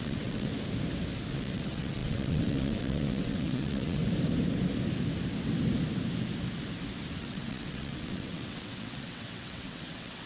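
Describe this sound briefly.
Thunder rumbling over steady rain.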